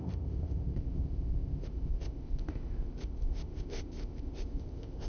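Dark grey colored pencil scratching lightly on paper in quick, irregular shading strokes.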